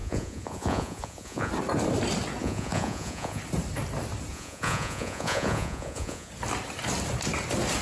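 Irregular footsteps crunching and knocking over loose limestone rubble.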